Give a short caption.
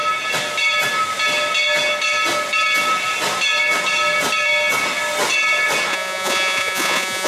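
Standing steam locomotive, Dollywood No. 70 "Cinderella", hissing steam with frequent short puffs and a steady high whine that drops out briefly a couple of times.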